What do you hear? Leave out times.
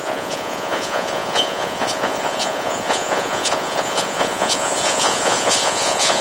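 A 15-inch gauge miniature steam train, hauled by a half-size replica of the K-1 Garratt locomotive, running past on its track: an irregular stream of wheel clicks over the rail joints.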